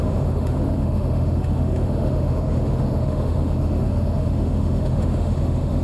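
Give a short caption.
Aquila A210's Rotax 912 four-cylinder piston engine and propeller at low idle while the plane rolls along the runway after landing, heard inside the cockpit as a steady, loud drone.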